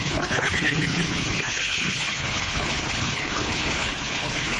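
Steady rain falling on a wet road, an even hiss.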